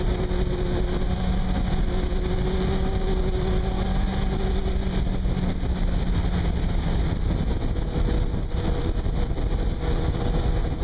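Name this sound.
motorcycle engine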